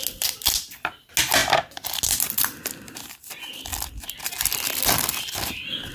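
Clear plastic wrap around a stack of trading cards crinkling and tearing as it is pulled open by hand: a run of sharp crackles, then a softer, steadier rustle.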